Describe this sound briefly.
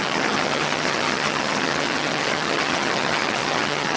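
Rushing white water of river rapids, a steady loud hiss of water over rocks.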